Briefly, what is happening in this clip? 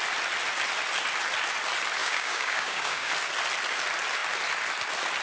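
A studio audience applauding, a dense, steady clapping that holds at the same level.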